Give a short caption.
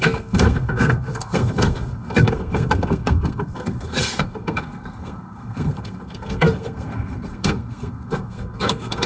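Irregular small clicks, taps and scrapes of copper gas pipe being handled and pushed into a brass compression fitting.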